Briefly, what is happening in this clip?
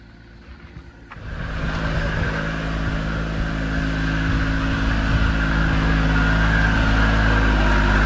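Ride train's engine idling faintly.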